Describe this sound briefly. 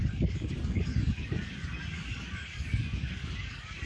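A large flock of small songbirds chattering all at once, a dense continuous chorus of overlapping chirps.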